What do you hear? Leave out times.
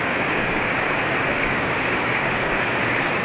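Water of a waterfall cascade rushing steadily over rock ledges, a constant, even rush with no breaks.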